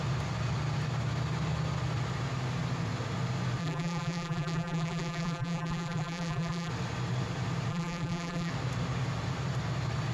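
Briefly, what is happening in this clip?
Ford E-450 bus engine running steadily at a high idle of about 1,800 rpm while it warms up after a cold start in freezing weather, heard from inside the cab as an even, low hum.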